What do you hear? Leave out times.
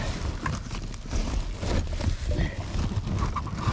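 Rubbish being rummaged through by hand inside a dumpster: plastic bags and packaging crinkling and rustling, with irregular knocks and clatter of loose objects.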